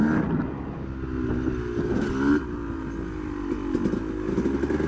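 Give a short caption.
Dirt bike engine under riding load, its pitch repeatedly climbing as it accelerates and dropping back as it shifts or rolls off the throttle, with some clatter over rough ground.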